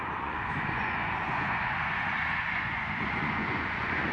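Diesel train passing at speed on the main line, a steady rushing rumble of wheels on rail and engines.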